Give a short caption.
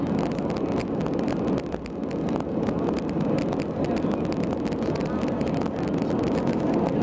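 Steady roar of an Airbus A320's engines and rushing air heard inside the passenger cabin during the climb just after takeoff.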